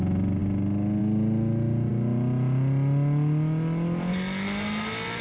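Car engine accelerating hard, heard from inside the cabin. Its pitch climbs steadily for about four seconds, drops once as it shifts up, and then climbs again.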